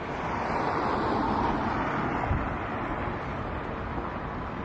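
Road traffic: a vehicle passing on the road swells to its loudest about one and a half seconds in and fades away, with a short low thump just after. Wind rumbles on the microphone throughout.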